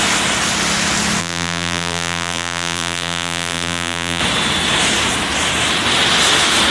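Spiral rows of matchsticks burning on a steel plate: a steady hiss of flames as the fire spreads along the lines of match heads.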